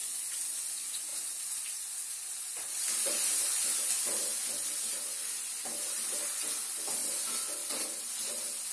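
Ground spice paste, tomato and aromatics sizzling in hot oil in a wok. A metal spatula scrapes and clinks against the wok in repeated strokes as it is stirred, mostly from about two and a half seconds in until near the end.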